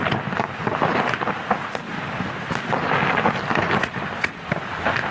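Aerial firework shells and comets bursting in a rapid, irregular series of bangs and crackles.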